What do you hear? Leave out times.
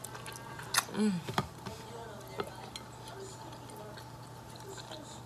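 A few sharp clicks and cracks of king crab shell being picked apart by hand, over a steady low hum.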